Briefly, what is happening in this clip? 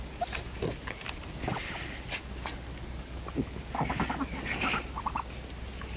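A flock of white domestic ducks feeding at close range: faint, brief low calls a few times, with scattered small clicks and pecks.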